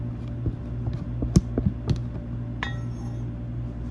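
Silicone spatula scraping oyster sauce out of a small glass bowl, with a few light knocks and clinks against the glass, the loudest about one and a half seconds in. Near three seconds in there is one ringing glass clink.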